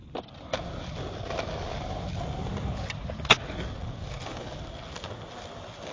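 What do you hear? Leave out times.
Skateboard wheels rolling on smooth concrete.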